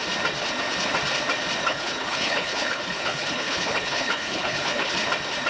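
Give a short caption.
Starter motor cranking a truck engine over continuously without firing, a steady whirring with a rapid rhythmic chatter. The engine is being spun only to prime its oil system, and oil has not yet reached the top end.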